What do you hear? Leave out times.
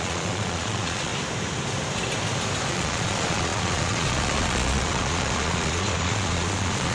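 Steady city street traffic: a jeepney, motorcycles, cars and a truck passing, with engines running and a constant wash of road noise.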